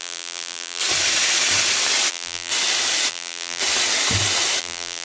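Diced raw chicken breast sizzling steadily in hot oil in a frying pan, just after it has gone in.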